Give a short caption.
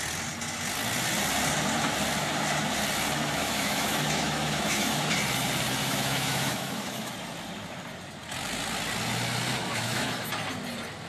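Mahindra 585 tractor's four-cylinder diesel engine working under load as it pushes dirt with a front dozer blade, its pitch rising and falling several times, under a strong steady hiss.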